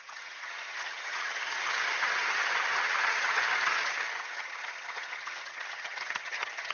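Audience applauding: the clapping fades in, swells to its fullest about halfway through, then gradually thins out.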